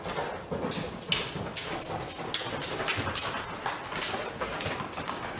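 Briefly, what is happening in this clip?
Hoofbeats of a ridden Icelandic horse on the dirt footing of an indoor arena.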